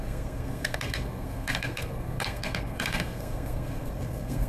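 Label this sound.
nail tapping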